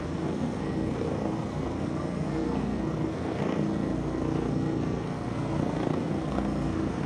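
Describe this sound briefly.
Air ambulance helicopter hovering low, its rotor beating in a fast, steady chop over a constant engine hum.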